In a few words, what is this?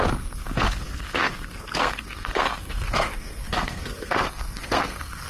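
footsteps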